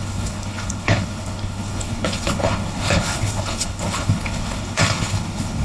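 A metal fork stirring a thick, saucy filling of grated cheese, ham and mayonnaise in a plastic bowl, faintly: soft squishing with a few sharp clicks of the fork against the bowl, the loudest about five seconds in, over a low steady hum.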